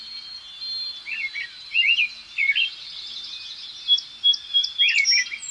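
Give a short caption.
Birds chirping and calling in a busy chorus.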